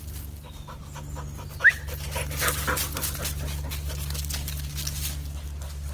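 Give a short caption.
Dogs panting as they trot up the path, with faint rhythmic patter from paws on dry leaves.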